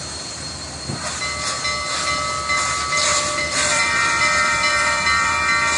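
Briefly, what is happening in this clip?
Union Pacific 844, a 4-8-4 steam locomotive, approaching with a steady rumble and hiss.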